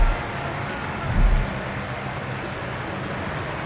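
Steady stadium crowd noise, an even wash of sound, with two deep bass thumps about a second and a half apart near the start.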